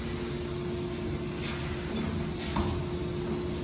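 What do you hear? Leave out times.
Automated engine-bearing production machinery running: a steady mechanical hum.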